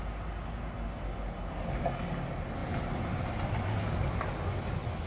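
Steady low rumble of city street traffic, with a vehicle running past that grows a little louder about one and a half seconds in.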